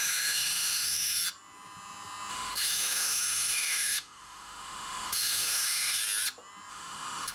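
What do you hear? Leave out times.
Small hand-held rotary tool with an abrasive disc grinding the underside of a model-railway stock rail's head in four short passes, with the motor whining on its own between passes. The grinding relieves the rail head from below so that the switch blades can lie against the stock rail.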